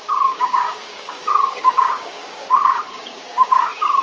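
A bird calling over and over, about once every second, each call a short note followed by a quick pair of notes.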